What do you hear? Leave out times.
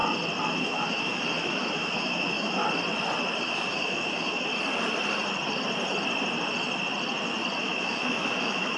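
Night chorus of crickets and other insects: a steady high trilling with a faster pulsing layer above it. A few sharp clicks cut through it.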